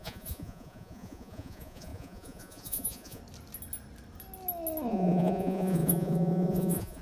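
A house cat giving one drawn-out warning growl of about two and a half seconds, starting about four and a half seconds in, its pitch sliding down at the onset and then holding low. Before it there are only a few faint small taps.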